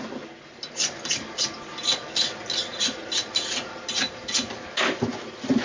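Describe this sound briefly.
Scotch-Brite pad scrubbing carbon off a Mazda Renesis rotary-engine rotor in a solvent tank. It starts as slow rubbing with a couple of soft knocks.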